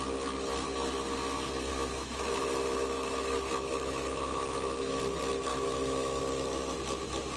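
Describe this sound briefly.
Omag Blade5 CNC machine's spindle running steadily while a tapered carving tool mills a block of white stone.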